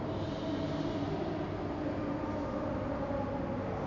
Roudnice nad Labem, Česká republika - vlak a hlasy na nádraží v Roudnici
posunovaný vlak a hlas paní v hale